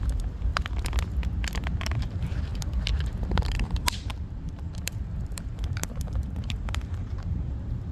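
Fire in a fire pit crackling, with irregular sharp pops over a low steady rumble.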